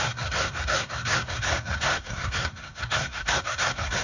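A swede being grated by hand on a stainless steel box grater: quick, even rasping strokes, about five a second, with a brief lull a little before three seconds in.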